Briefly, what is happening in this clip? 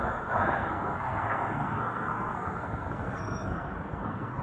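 Dense multi-lane freeway traffic: many cars' tyres and engines blending into one continuous, steady rush of noise.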